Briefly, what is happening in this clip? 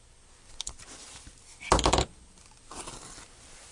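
Hands rustling paper and muslin fabric pieces on a craft table.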